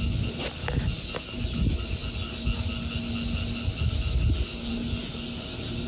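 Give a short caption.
A steady high drone of insects.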